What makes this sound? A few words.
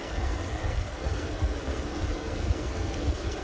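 model train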